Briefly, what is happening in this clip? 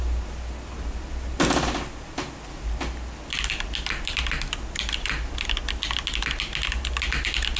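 Typing on an Iron 165 custom mechanical keyboard with a polycarbonate and brass case, aluminium plate, Zaku switches lubed with 205g0, and GMK Rouge keycaps. A few single keystrokes come first.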